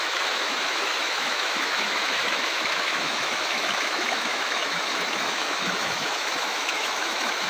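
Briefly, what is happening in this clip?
Shallow rocky river rushing over and around boulders in a riffle: a steady, unbroken rush of water.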